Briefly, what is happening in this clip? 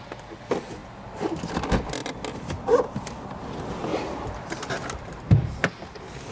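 Handling noise from a handheld camera moving about inside a car: scattered clicks, rustles and light knocks.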